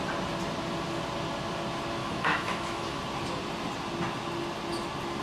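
Inside a tram: a steady electrical hum with light rattling, and a sharp click about two seconds in and a few more near the end.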